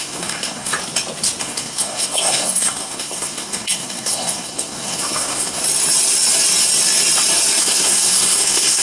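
Drained cooked elbow macaroni tipped from a colander into an enamel pot of soup: faint scattered clinks and soft knocks, then a steady hiss from about five and a half seconds in.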